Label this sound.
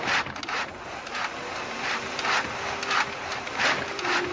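scraping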